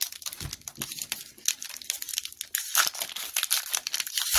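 Foil wrapper of a Pokémon Darkness Ablaze booster pack crinkling in the hands as it is torn open, a dense run of sharp crackles.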